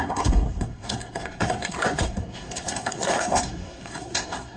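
Metal tin cans knocking and clinking as they are picked up, handled and set down: a string of irregular sharp knocks, the loudest about two seconds in.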